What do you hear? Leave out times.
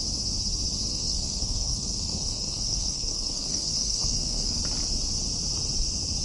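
Steady, high-pitched chorus of insects droning without a break, with a few faint clicks here and there.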